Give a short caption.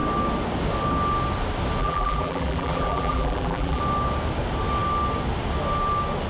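Steady heavy engine drone with a low rumble, typical of an idling truck working at a cargo dock.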